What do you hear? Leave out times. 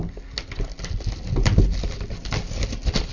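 Plastic wrapping crinkling and tearing as a Donruss Optic basketball hobby box is unwrapped and its cardboard lid opened.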